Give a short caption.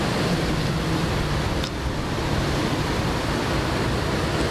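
Strong wind blowing against the microphone: a steady rushing noise.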